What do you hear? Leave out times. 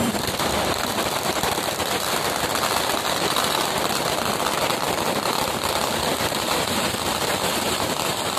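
A string of firecrackers going off in a rapid, unbroken crackle of bangs.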